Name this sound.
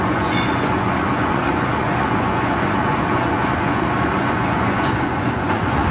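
truck engine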